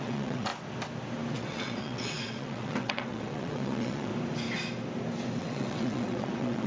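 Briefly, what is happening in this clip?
Steady restaurant-kitchen noise with a low hum, probably from the ventilation.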